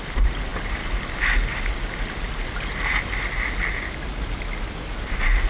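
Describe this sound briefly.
A small hooked sturgeon splashing at the surface beside the boat several times, over a low wind rumble on the microphone.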